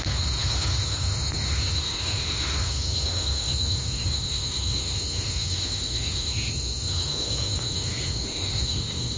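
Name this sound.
insects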